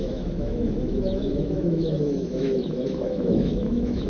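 Birds calling, with low cooing that wavers throughout and a few short high chirps.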